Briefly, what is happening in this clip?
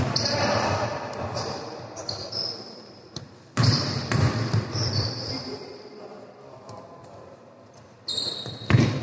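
Basketball bouncing and thudding on a gym floor during play, mixed with short high sneaker squeaks, in a large echoing hall.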